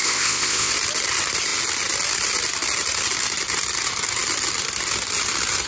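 Ground fountain firework spraying sparks: a steady, dense hiss with fine crackling.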